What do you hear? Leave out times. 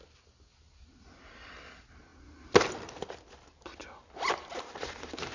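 Close, crackly rustling and clicking noises.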